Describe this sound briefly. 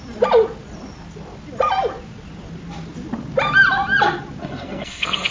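Giant panda calls.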